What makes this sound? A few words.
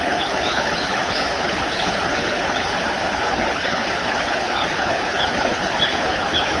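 stream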